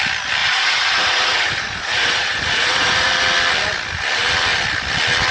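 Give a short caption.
Planet Power PH26RE hammer drill's electric motor running with the housing open, speeding up and easing off several times as the trigger is worked. It is a test run after reseating the contacts of the drill's forward/reverse switch, which connects in one direction but not the other.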